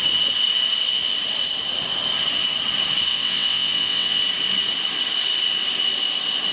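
Twin jet engines of a MiG-29 fighter whining steadily as it taxis along the runway, a high two-note whine over a hiss.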